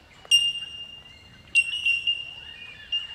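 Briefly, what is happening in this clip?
Bell miners (bellbirds) giving their incessant ringing, bell-like 'tink' calls. Many overlapping notes on a high, steady pitch combine into a windchime-like chorus.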